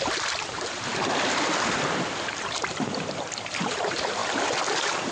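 Small sea waves washing in and out over a pebbly shore in shallow water, swelling and easing a few times.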